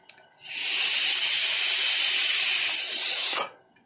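A steady hiss of air lasting about three seconds. It builds up gradually, then flares louder for a moment and cuts off suddenly.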